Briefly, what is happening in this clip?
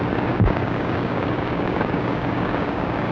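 Surface noise of an early-1930s optical film soundtrack: a steady hiss and crackle with a faint low hum under it, and four sharp pops spread through it.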